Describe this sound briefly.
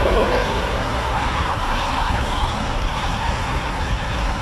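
Steady outdoor rush of background noise in a park.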